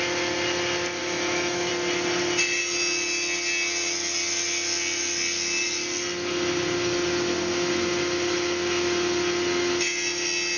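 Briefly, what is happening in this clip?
Table-mounted circular saw running steadily with a constant hum, cutting notches in small strips of wood.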